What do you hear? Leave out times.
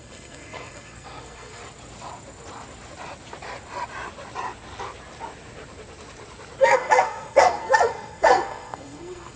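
Rottweilers panting, broken by three bursts of short, loud barks.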